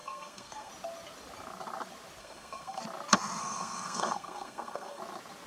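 Livestock bells on a grazing flock, tinkling irregularly as the animals move. About three seconds in, a sharp click is followed by a louder, rougher sound lasting about a second.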